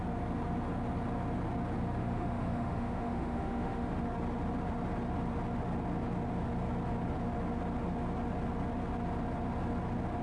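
MARC commuter train standing at the platform with its diesel locomotive idling: a steady low engine drone with a constant high whine over it.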